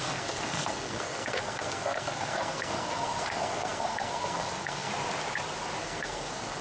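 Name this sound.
turn signal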